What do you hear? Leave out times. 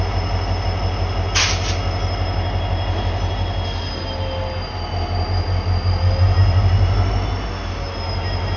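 Diesel locomotive creeping forward at low speed.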